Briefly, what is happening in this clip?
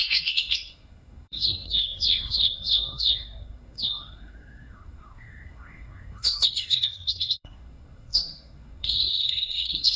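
Male white-rumped shama (murai batu) singing in about a dozen separate phrases of rapid trills, slurred whistles and chattering notes.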